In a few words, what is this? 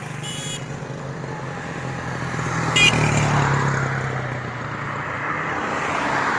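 road traffic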